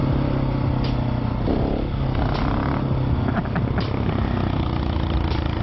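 Husqvarna 701's single-cylinder engine running under way, with wind and road noise; the engine note dips and picks up again around one and a half seconds in. A sharp click repeats about every second and a half.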